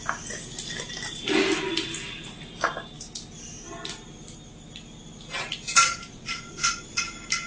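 Cumin seeds and a bay leaf crackling in hot mustard oil in a steel kadhai: scattered small pops as the seeds splutter during tempering, with a brief louder sizzling hiss about one and a half seconds in.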